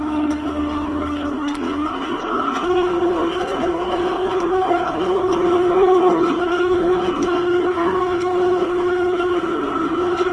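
Tractor drawing a John Deere small square baler, running with a steady mechanical whine that steps up in pitch about two seconds in.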